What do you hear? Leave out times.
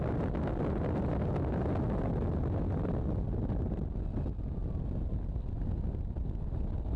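Car engine at speed on a racetrack, heard through heavy wind noise on an exterior-mounted microphone.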